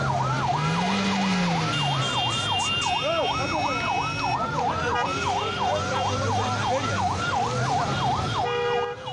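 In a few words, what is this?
siren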